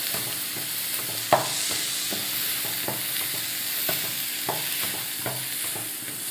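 Yardlong beans (achinga) stir-frying in coconut oil in a nonstick pan on a low flame: a steady gentle sizzle, with the spatula scraping and tapping the pan about every half-second and one sharper knock about a second in.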